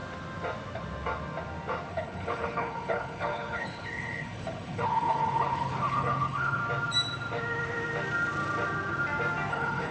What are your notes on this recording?
The sale of ice cream, Zoom H4n